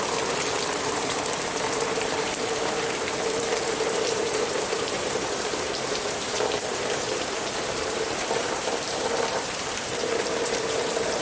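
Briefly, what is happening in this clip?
Heavy rain pouring steadily and splashing on the ground, with a faint steady hum underneath.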